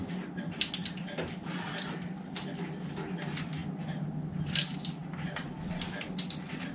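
Hand wrench clicking and clinking against metal on the engine's belt-adjuster bolts as the drive belt is tightened: a short run of sharp clicks about half a second in, then single clicks near the end, over a faint steady hum.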